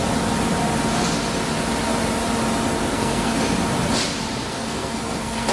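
Paddle feed mixer running loaded with feed meal: a steady machine hum with a constant low tone over a dense noise, and one short sharp sound a little after the middle.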